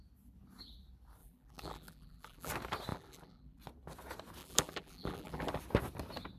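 Paper rustling and crackling as a folded A3 instruction sheet is opened out and handled, irregular crinkles for a few seconds with one sharp crackle near the end.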